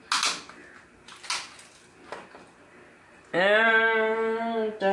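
Two brief rustles as a tape measure is laid across a plastic-covered canvas. Then a man's voice holds a steady, level-pitched 'hmm' for about a second and a half, and starts another near the end.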